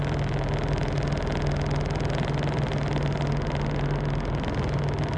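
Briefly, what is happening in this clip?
Steady road and engine noise inside a car cruising at motorway speed, with a constant low hum.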